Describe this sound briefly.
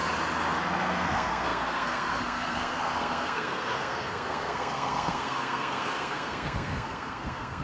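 Road traffic passing: car tyre and engine noise rising and fading as several vehicles go by.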